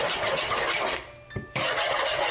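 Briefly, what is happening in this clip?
Eggs, sugar and milk being beaten together in a mixing bowl: a steady, rapid beating noise.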